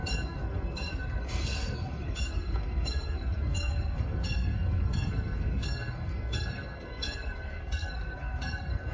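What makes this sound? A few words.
diesel locomotive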